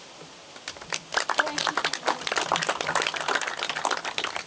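A small gathering applauding. The clapping starts about half a second in, builds quickly into dense applause, and thins out near the end.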